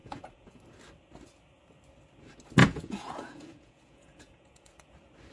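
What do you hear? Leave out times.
Irregular clicks and knocks of hand-tool work on a car's sway bar end link.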